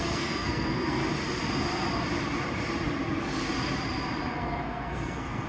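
Seoul Metro 5000-series electric subway train rolling into the station and slowing, heard through platform screen doors, with a thin high squeal over the steady rumble. The sound eases off gradually toward the end.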